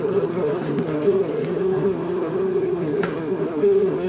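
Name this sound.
appliance hum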